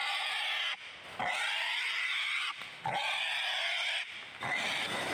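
A freshly caught live wild boar squealing as it is carried by hand: three loud squeals, each over a second long, with short breaks between. Near the end the rush of a rocky stream takes over.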